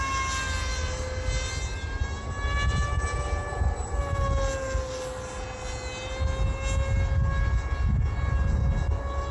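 Electric motor and propeller of a small FPV flying wing whining in flight, the pitch sliding slowly down and back up as it passes and changes throttle. Gusts of wind rumble on the microphone, heavier in the second half.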